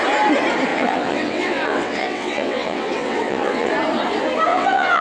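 Many schoolgirls talking at once: a steady, loud babble of overlapping voices with no single voice standing out.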